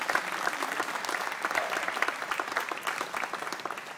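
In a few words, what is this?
applause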